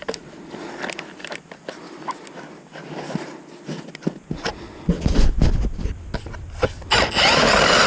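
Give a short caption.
Milwaukee M18 cordless drill driving an ice auger, boring a hole through lake ice.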